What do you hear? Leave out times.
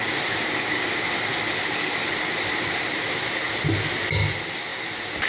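Tomato sauce frying in a pan under a heap of spaghetti, a steady sizzling hiss.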